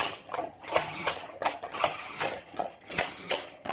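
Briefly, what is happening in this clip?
Wooden hand loom working.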